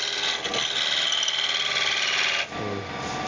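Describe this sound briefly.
Woodturning scraper cutting a spinning cherry bowl on the lathe, a steady scraping hiss as the curve is smoothed.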